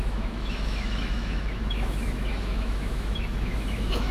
高雄車站, Sanmin Dist., Kaohsiung City - Construction sound
Outside the station, Construction sound, Traffic sound
Sanmin District, Kaohsiung City, Taiwan, 22 November 2016, 15:41